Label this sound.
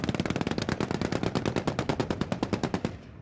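machine gun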